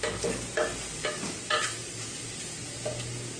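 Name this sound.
frying meat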